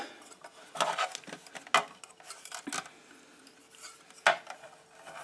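Hands handling a plastic axial fan and the fume extractor's plastic housing while fitting the earth wire: a handful of sharp clicks and knocks with quieter rubbing between them, over a faint steady hum.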